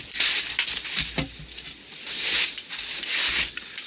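Wetterlings Bushman axe biting into a very dry beech round being split: a sharp strike at the start, a few faint knocks and cracks of wood, then another sharp strike near the end.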